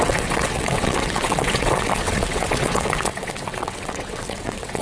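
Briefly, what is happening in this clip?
Stew bubbling and simmering in a pot on the stove, a dense steady crackle of popping bubbles.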